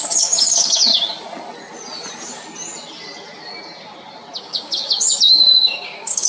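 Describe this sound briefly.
European robin singing: several high phrases of fast repeated notes and descending trills, with short pauses between them.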